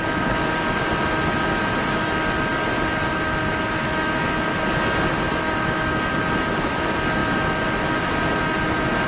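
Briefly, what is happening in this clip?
Onboard sound of an FPV model aircraft in flight: its motor and propeller whine at a steady pitch, held at constant throttle, over a constant rush of noise.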